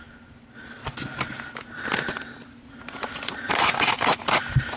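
A metal knife blade slitting open a paper envelope. A few faint scrapes and clicks come first, then from about three seconds in a run of louder papery cutting strokes as the blade runs along the envelope's edge.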